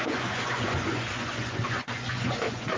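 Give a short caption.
Kitchen tap running onto mung bean sprouts being rinsed in a plastic colander, water splashing into the sink basin.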